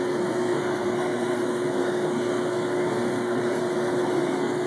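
Steady background hiss with a faint constant hum and no distinct events: room tone.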